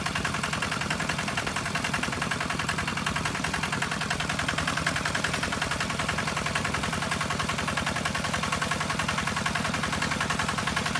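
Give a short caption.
A Kubota two-wheel walking tractor's single-cylinder diesel engine runs under load with a fast, even putter as it drives its cage wheels through paddy mud.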